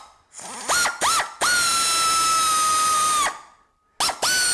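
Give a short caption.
Cordless drill/driver driving screws into a plastic housing.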